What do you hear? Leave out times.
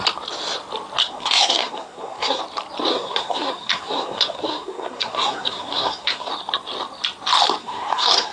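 Close-up eating sounds: crunchy biting and wet chewing of raw bitter gourd dipped in sambal, with several sharper, louder crunches.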